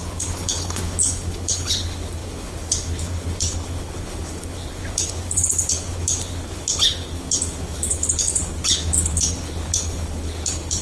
Soundscapes > Nature
Pender island birds in a forest near a dam and lake
Birds recorded in Pender island next to a lake
birds, dam, trees